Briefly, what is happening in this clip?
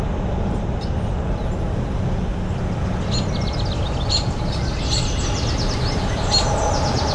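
Steady low road and wind rumble of a car driving.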